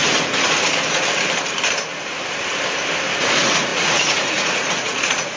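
Steady clattering and scraping of bamboo being worked into fish-trap baskets, with irregular sharp clicks throughout.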